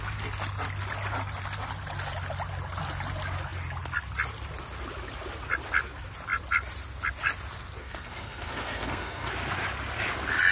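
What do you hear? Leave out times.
Duck quacking.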